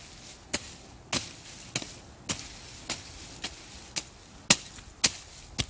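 Browning Outdoorsman folding shovel chopping into soil and leaf litter: about a dozen sharp strikes, roughly two a second, the loudest about four and a half seconds in.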